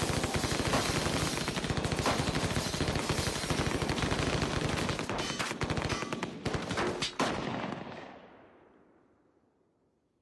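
Sustained automatic gunfire: a dense, unbroken stream of rapid shots that stops about seven seconds in, then dies away over about two seconds.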